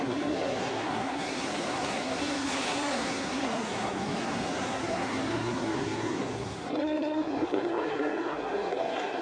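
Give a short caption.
Engines of a field of dirt-track race cars running at racing speed, several at once, swelling and fading as cars pass.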